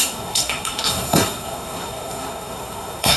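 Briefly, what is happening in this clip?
A cat moving into and about an upturned cardboard box: scattered light taps and scuffs, with four sharper knocks.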